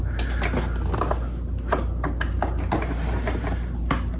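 Light, irregular clicks and taps of small parts being handled: a brass quick-disconnect fitting being worked through the hole in a generator's plastic side panel.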